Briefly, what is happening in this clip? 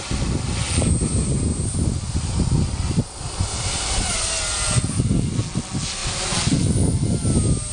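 Walkera 4F200 RC helicopter in flight, its Turbo Ace 352 motor and rotor whining high, the pitch wavering up and down as the throttle and pitch change. A loud, uneven low rumble of wind on the microphone runs under it.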